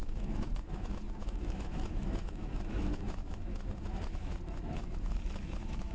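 Loud, steady low rumble of a moving car's engine and road noise, as picked up by a dashboard camera's microphone.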